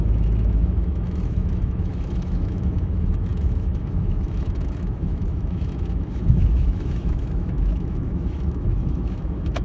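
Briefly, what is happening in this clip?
Road noise inside a moving car: a steady low rumble from the engine and tyres.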